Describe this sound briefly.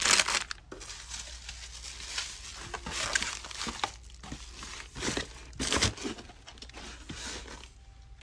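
Plastic candy wrappers and packets crinkling in repeated bursts as they are handled and set into a box.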